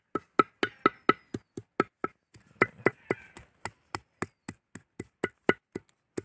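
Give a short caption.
Large knife chopping garlic cloves, chillies and ginger on a wooden stump block.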